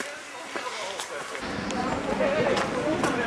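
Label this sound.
voices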